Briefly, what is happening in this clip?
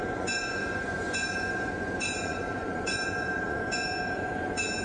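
Atlantic Coast Line E3A diesel locomotive running.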